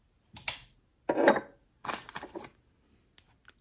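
Handling sounds from a BESS knife-edge sharpness tester and its test-media strips: three short rustling, scraping noises in the first three seconds, the middle one loudest, then a few faint clicks.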